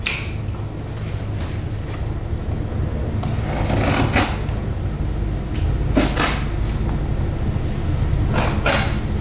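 Cardboard box being opened and its contents handled: a handful of short rustling and scraping noises, spaced a second or two apart, over a steady low hum.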